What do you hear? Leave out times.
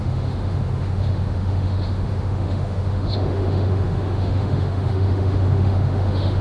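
Small birds chirping outdoors.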